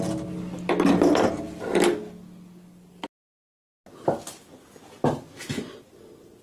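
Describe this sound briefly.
Metal clinking and knocking from hand tools on metal.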